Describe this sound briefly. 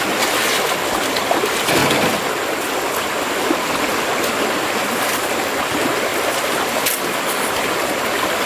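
Steady rushing of a flowing stream, with a few short knocks or clicks scattered through it.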